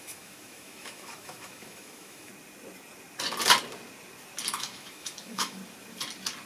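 A model railway locomotive being handled on the track: light clicks and taps, with a louder brief scraping rattle a little past halfway and a run of sharp clicks after it.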